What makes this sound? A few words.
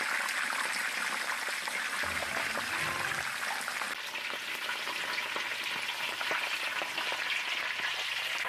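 frying oil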